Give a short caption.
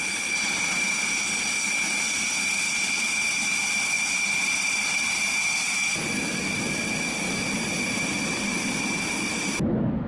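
Dassault Rafale fighter's twin Snecma M88 turbofan engines running with a loud, steady high whine.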